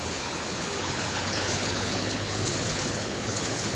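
Diesel engine of a large coach bus running as the bus moves slowly past at close range: a steady low drone under a broad even hiss.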